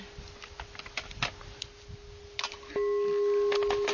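Crystal singing bowl ringing with a steady, pure tone, struck with a mallet about three seconds in so that the ring jumps suddenly louder and carries on. Light clicks and taps come and go throughout.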